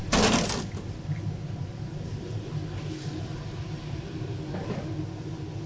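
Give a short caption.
A metal spatula scraping and clattering through peanut candy mixture in a large steel wok, over a steady low hum.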